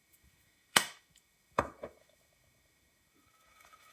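Two sharp knocks of a hard object on a hard kitchen surface, a little under a second apart, the first ringing briefly. Near the end, the faint steady hiss of onions simmering in stock in a steel pot.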